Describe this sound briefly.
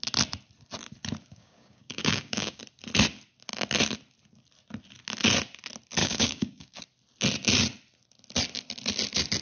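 Wide black Velcro hook-and-loop tape being peeled apart by hand.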